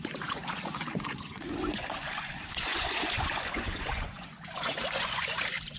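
Water sloshing and splashing against a wooden boat as a man wades waist-deep beside it, with a louder spell of splashing about two and a half seconds in.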